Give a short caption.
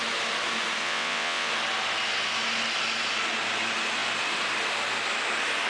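New York City subway train running through the station: a steady rumble of wheels on rail.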